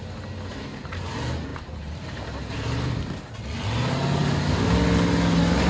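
Toyota 80 Series LandCruiser winch truck's engine revving: the revs climb about three seconds in and again at four, then hold high and loudest near the end.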